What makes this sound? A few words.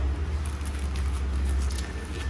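cardboard box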